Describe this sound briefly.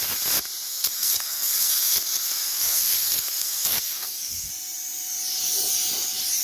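CUT-50DP air plasma cutter cutting metal: the loud, steady hiss of the plasma arc and its air stream.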